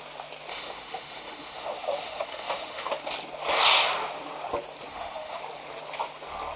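African elephants shuffling and scuffing in dry dirt and brush: scattered scrapes and knocks, with one short, loud whoosh about three and a half seconds in. A high chirp repeats about twice a second through most of it.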